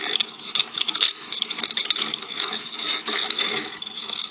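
Notched plastic zip tie scraping and clicking against a sink's chrome pop-up drain stopper as it is pushed and worked down into a clogged drain to hook hair. It makes a rapid, irregular run of ticks and rasps.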